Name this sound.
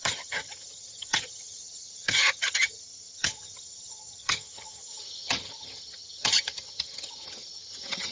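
fruit stems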